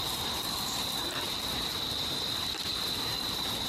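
Evening insects trilling in a steady, high-pitched chorus. Two sharp pops, likely crackles from the wood fire burning in a metal barrel, come about a second and a half apart, the second louder.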